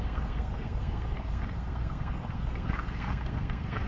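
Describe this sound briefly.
Steady low rumble of wind on the microphone.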